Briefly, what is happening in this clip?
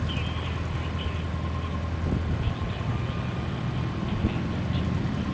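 Boeing B-17 bomber's four Wright R-1820 radial engines running at low taxiing power, a steady low engine note.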